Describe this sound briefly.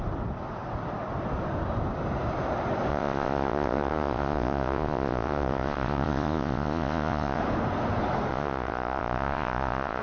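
Road traffic passing on a dual carriageway: cars, vans and heavy Scania lorries, a continuous roar of tyres and engines.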